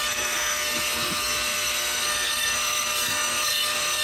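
Small rotary carving tool with a diamond bit grinding wood in a steady, even hiss with a faint motor whine, taking only a little material off the carving.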